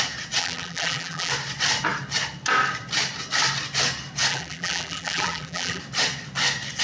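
Raw peeled sweet potato being grated on a hand grater: rhythmic scraping strokes, about two or three a second. There is one sharper knock about two and a half seconds in.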